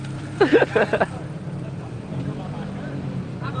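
A car engine idling steadily under the scene, with a man's voice speaking briefly about a second in.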